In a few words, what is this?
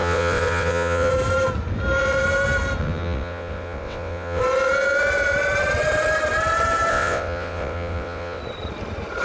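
electric motor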